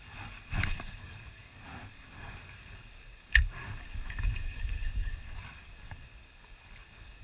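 Low rumbling wind and river-water noise with handling sounds from fishing gear: a brief knock about half a second in, then a sharp click about three seconds in, followed by a couple of seconds of louder rumble.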